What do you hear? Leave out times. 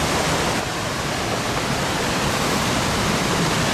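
Abrams Falls and its creek: a loud, steady rush of falling water.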